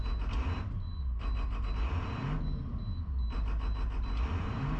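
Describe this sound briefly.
School bus diesel engine idling.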